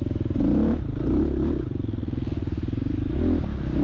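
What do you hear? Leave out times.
Husqvarna FX 350 four-stroke single-cylinder dirt bike engine running hard, its revs rising and falling with the throttle, with scattered clattering knocks from the bike.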